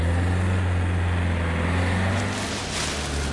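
Hong Kong green minibus (Toyota Coaster) driving past: a steady low engine hum, with a rush of tyre and air noise swelling about three seconds in as it goes by.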